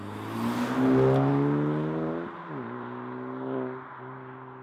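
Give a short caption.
Honda Civic Type R (FK2) 2.0-litre turbocharged four-cylinder through a Cobra Sport 3-inch resonated stainless steel cat-back exhaust, accelerating hard away.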